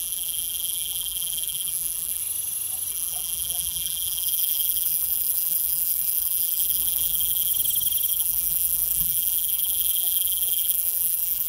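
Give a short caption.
Insects chirping steadily.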